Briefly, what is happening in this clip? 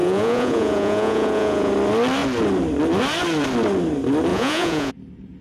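Sport motorcycles with SC Project aftermarket exhausts being revved in three short clips, with sharp rising and falling blips. First comes a red faired sport bike.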